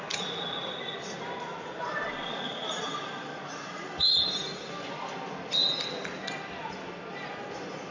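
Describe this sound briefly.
Ambience of a large, echoing hall during wrestling: many voices murmuring in the distance, with scattered sharp thuds and squeaks and several short high-pitched whistle blasts.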